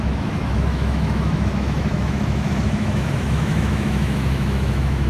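A steady low engine rumble under a continuous hiss, with no break or change.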